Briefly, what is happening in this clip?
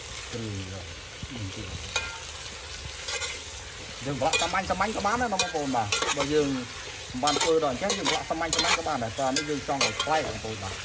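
A metal ladle stirring, scraping and knocking against an aluminium pot while chilies, garlic and dark soy sauce sizzle in hot oil.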